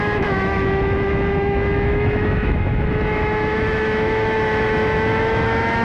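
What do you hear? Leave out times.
Honda CBR600RR race bike's inline-four engine at high revs, heard onboard from the tail. Its pitch climbs steadily through the gears with brief dips at the shifts.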